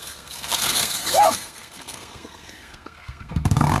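Dirt bike engine running, loud from about three and a half seconds in. Before that there is a rushing hiss and a brief rising-and-falling cry a little over a second in.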